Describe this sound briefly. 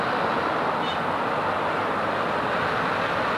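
Steady city street traffic noise with car horns honking.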